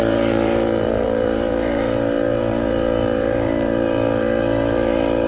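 Portable electric air compressor running with a steady, even-pitched hum.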